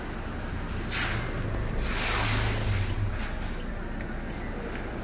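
Steady low hum that swells for a second or so in the middle, with a few brief soft hissing rustles over it.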